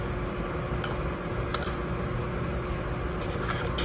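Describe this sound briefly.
A few light clicks and taps of small metal parts of a Veritas miniature shooting plane being handled as its blade is fitted.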